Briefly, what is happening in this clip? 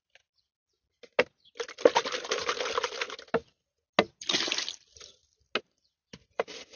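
Water pouring and splashing from a cut plastic bottle in four separate bursts, with a few light knocks of the plastic between them.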